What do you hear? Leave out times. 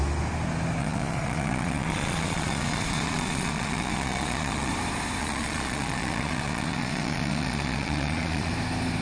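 Beiben 6x4 tractor truck's engine running with a steady low note.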